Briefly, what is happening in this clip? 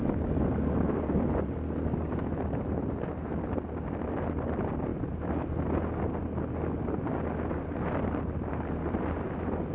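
ATV engine running as the machine rolls along a gravel dirt road.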